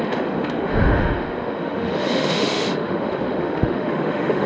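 Steady rush of river current, with a brief splash of water about halfway through as ayu are handled in a landing net held in the water.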